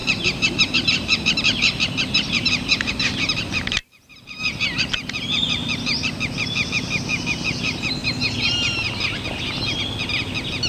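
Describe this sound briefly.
Many birds calling at once in a dense early-morning chorus of fast, overlapping chirps and trills.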